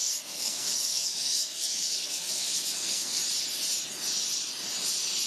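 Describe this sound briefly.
Steady hiss of a gas brazing torch flame playing on heavy-wall copper pipe during a braze repair.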